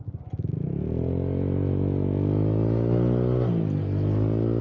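Honda Click 125i scooter's single-cylinder engine accelerating from low revs: its note climbs for about a second, holds steady, dips briefly a little past halfway, then holds again. It is strong again now that the loose crankshaft pulley nut has been retightened.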